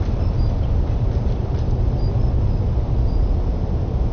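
Dusk outdoor ambience: insects chirping in short, high notes every so often, over a steady low rumble.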